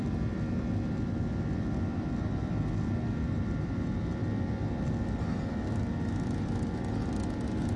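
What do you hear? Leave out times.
Boeing 737-800's CFM56-7B turbofan engines spooling up to takeoff thrust, heard from inside the cabin.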